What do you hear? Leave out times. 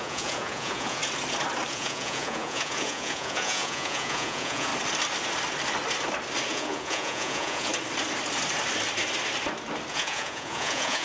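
Liebherr R944C crawler excavator demolishing a concrete building: concrete and masonry crunching, breaking and falling as rubble, over the steady run of the excavator's diesel engine.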